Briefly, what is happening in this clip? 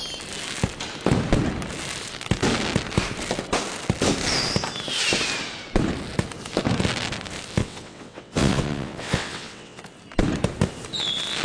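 Aerial fireworks display.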